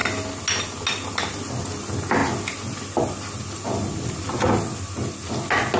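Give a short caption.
Spatula stirring thick prawn gravy in a nonstick kadai, with irregular knocks and scrapes against the pan over a faint steady hum.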